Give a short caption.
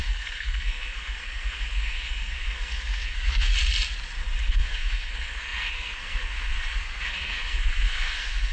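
Wind buffeting a helmet-mounted action camera's microphone during a ski descent, a gusty low rumble, with the hiss and scrape of skis on snow coming and going.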